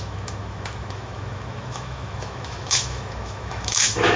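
Clear water slime squelching and smacking as a hand presses it against a tabletop: a sharp squish about two and a half seconds in and a louder, longer one about a second later, over a low steady hum.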